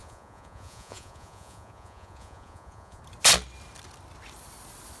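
Fire extinguisher charged with compressed air, rigged to a pipe as a launcher, firing once with a single sharp blast about three and a half seconds in. The blast shoots a 9-ounce weight on an elastic line out of the pipe.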